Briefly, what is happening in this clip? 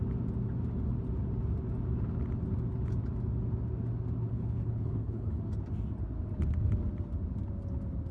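Steady engine and tyre noise of a car driving on an expressway, heard from inside the cabin.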